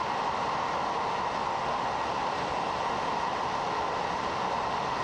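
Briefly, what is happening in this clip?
Running noise inside the cabin of a KiHa 40 diesel railcar at speed. The N-DMF13HZI diesel engine and the wheels on the rails make a steady, loud roar that does not change.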